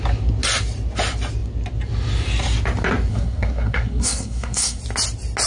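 Air blower puffing air in repeated short hissy bursts, coming quicker in the second half, over a steady low hum.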